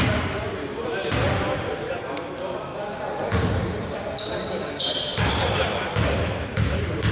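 A basketball bouncing on a hardwood court: about seven irregular bounces, with a few sneaker squeaks on the floor about halfway through, echoing in a large, nearly empty indoor arena.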